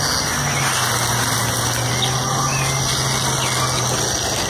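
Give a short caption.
A steady high-pitched insect call, with a faint low hum and scattered light rustles under it.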